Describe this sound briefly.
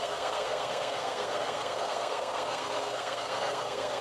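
Steady, even hiss of static-like noise, with no knocks, steps or voices standing out.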